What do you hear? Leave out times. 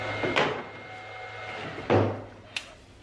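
Sharp plastic clicks and knocks as a golf cart battery charger's plugs and cables are pulled and handled.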